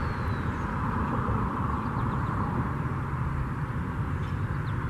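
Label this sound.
engine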